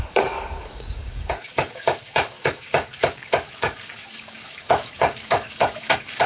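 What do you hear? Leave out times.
A machete chopping leafy greens against a wooden block.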